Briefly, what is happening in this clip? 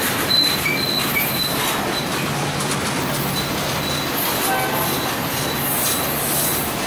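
Freight cars rolling past close by.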